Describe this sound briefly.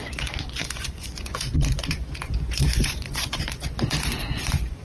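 Foil paper crinkling and crackling in quick, irregular clicks as fingers pinch and shape a folded paper model, with a couple of soft bumps of hands against the table.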